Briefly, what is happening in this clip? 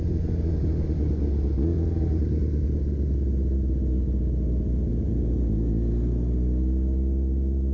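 Motorcycle engine accelerating up through the gears, its pitch climbing in each gear and dropping sharply at each shift.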